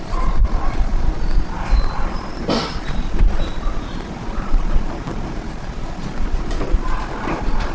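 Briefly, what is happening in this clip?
Handling noise: scattered clicks and taps of a handheld microphone and its cardboard box being handled, over a steady low rumble.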